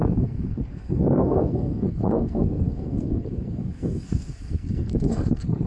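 Wind buffeting the microphone on an exposed mountainside: a low rumble that swells in irregular gusts.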